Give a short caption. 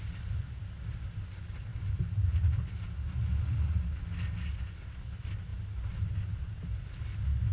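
Wind buffeting the microphone, a low uneven rumble, over faint surf washing against the rocks that swells now and then as waves break.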